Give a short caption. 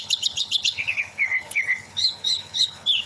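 Male greater green leafbird singing a long, unbroken stream of quick, varied chirps and whistled notes that sweep rapidly up and down in pitch.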